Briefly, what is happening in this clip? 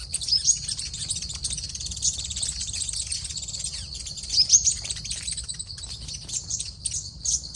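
Sunbirds chirping: a continuous stream of short, high-pitched chirps and twitters, with louder calls scattered through it.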